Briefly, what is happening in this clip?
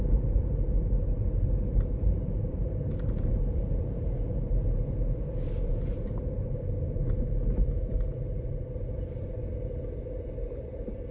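Low road and engine rumble heard inside a moving car, with a steady hum underneath and a few faint clicks.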